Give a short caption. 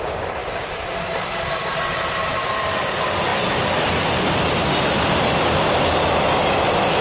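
Car-transporter freight train hauled by a pair of DB class 185 electric locomotives, rolling round a curve and passing close, its wheel noise growing steadily louder.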